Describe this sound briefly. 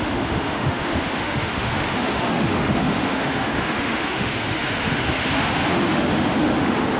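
Rough sea surf breaking and washing over a pebble beach, a continuous rushing roar that swells and eases as each wave comes in, with wind on the microphone.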